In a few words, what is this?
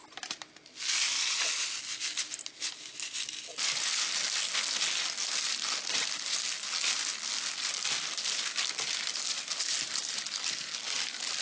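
plastic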